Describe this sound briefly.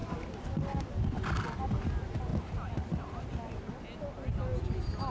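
Hoofbeats of a horse cantering on grass turf: a run of dull thuds in an uneven rhythm.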